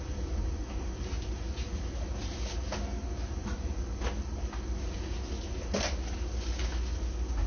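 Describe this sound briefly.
Kitchen clatter: scattered light knocks and clicks over a steady low hum.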